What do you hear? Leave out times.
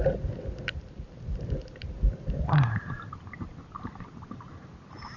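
Muffled water noise heard through a submerged waterproof action camera: low rumbling and gurgling.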